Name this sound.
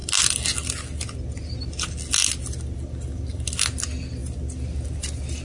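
clay coating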